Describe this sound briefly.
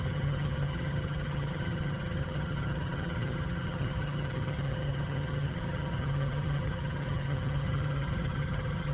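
Engine of a small Rhino speedboat running steadily under way: a constant low drone.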